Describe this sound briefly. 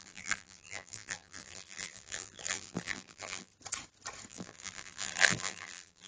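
A pig chewing iceberg lettuce, smacking its lips and crunching the leaves in a quick, irregular run of clicks.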